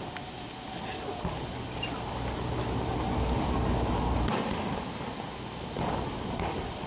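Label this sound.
fireworks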